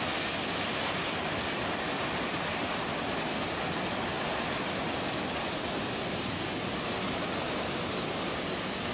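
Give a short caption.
Wide waterfall pouring heavily over a rock ledge into a river: a steady, loud rush of falling water.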